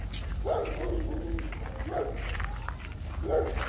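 A dog barking three times, about a second and a half apart.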